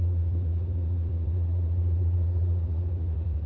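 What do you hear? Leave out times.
Caterpillar diesel engine of a Denning Phoenix low-floor bus running, heard from inside the passenger cabin as a loud, deep, steady rumble.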